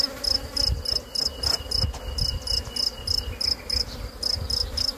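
An insect chirping in a steady rhythm, about three short high chirps a second, over a low rumble.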